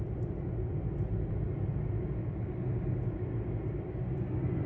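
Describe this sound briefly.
Steady low rumble of engine and tyre noise inside a moving car's cabin.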